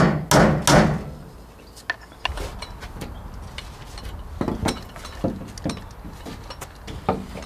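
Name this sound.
hammer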